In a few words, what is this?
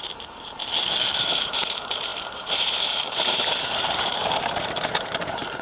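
steam locomotive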